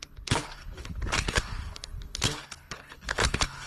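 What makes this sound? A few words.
toy gun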